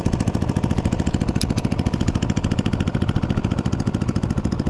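Small wooden fishing boat's engine running steadily, a fast, even pulsing that does not change.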